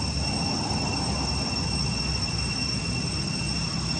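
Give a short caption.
Loud, steady high-pitched drone of forest insects, with a low rumble underneath.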